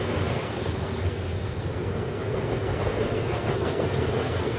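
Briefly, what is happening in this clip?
BNSF double-stack intermodal freight train rolling past close by: a steady rumble of container wagons with the clickety-clack of wheels over the rail joints.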